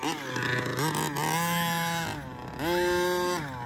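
Gas-powered 1/5-scale HPI Baja 5T's 30.5cc Zenoah two-stroke engine with a DDM Dominator pipe, revving in throttle bursts. The pitch climbs and holds high for over a second, drops off, then climbs and holds again briefly before falling near the end.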